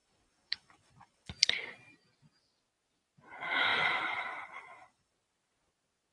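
A person's long, breathy sigh lasting about a second and a half. It is preceded about two seconds earlier by a few sharp clicks.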